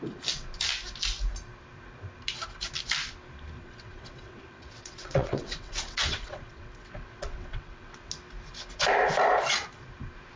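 Chef's knife cutting through the stalk and florets of an orange cauliflower on a wooden cutting board: irregular crisp cuts and crunches, with a louder, longer crunch about eight and a half seconds in.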